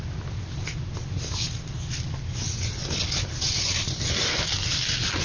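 Brown paper napkins rustling and crinkling as one is pulled from a stack and unfolded. Faint at first, louder in the second half, with a sharper crackle near the end.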